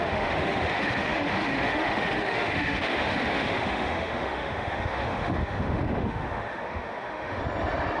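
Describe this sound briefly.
A Medway container freight train passing close by on the station track.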